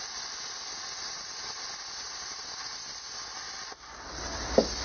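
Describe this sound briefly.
Plasma cutter cutting half-inch steel plate: a steady, loud hiss of the arc and air jet.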